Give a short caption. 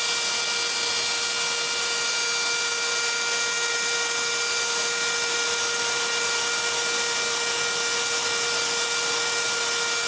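CNC router spindle running with a steady high whine while its thin tapered bit carves into wood.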